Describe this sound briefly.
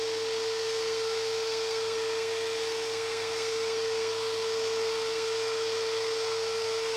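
Vacuum cleaner running steadily with a high motor whine over a rush of air, just switched on and settling to full speed in the first moment. It is drawing a cleaning string through an air rifle barrel.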